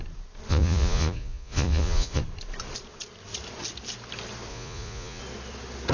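Honeybees buzzing over an open hive while wooden hive boxes knock and bump. A run of short, quick squirts from a hand spray bottle of sugar water follows midway, and there is a loud knock near the end.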